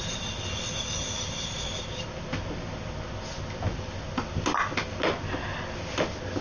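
A hiss lasting about two and a half seconds, then a quick run of sharp clicks and knocks, small makeup items being picked up and put down while she searches through them.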